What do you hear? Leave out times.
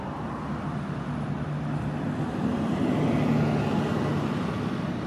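Tatra KT4SU tram running along street track toward the listener, with a steady low hum and rail noise. It is loudest as it passes close.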